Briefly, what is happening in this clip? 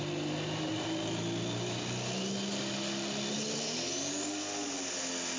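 John Deere pro stock pulling tractor's turbocharged diesel engine running at full throttle under the load of the sled.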